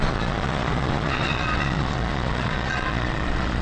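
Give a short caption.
Road traffic: truck engines running with a low hum and tyre noise as the vehicles pull away, slowly fading.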